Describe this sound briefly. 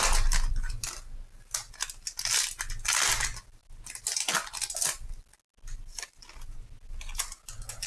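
Foil trading-card pack wrappers being torn open and crinkled by hand, in several short bursts of tearing and rustling.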